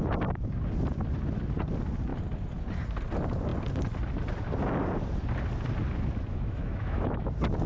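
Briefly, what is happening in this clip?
Heavy wind buffeting the microphone of a camera on a mountain bike riding fast downhill, with frequent short knocks and rattles from the bike over rough, rocky trail.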